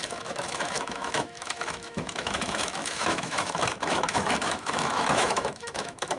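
Clear plastic packaging, a soft bag and a thin blister tray, crinkling and crackling irregularly as it is handled and pulled apart, with two sharper, louder crackles about three and five seconds in.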